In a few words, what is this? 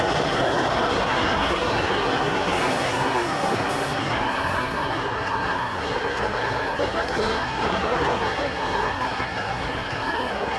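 freight train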